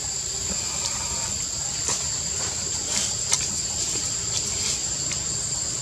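Steady high-pitched drone of forest insects such as cicadas or crickets, with a few sharp clicks about two and three and a half seconds in and a low rumble underneath.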